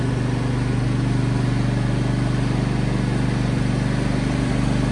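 Sears Craftsman riding lawn mower's engine running at a steady speed, heard close up from the mower's seat.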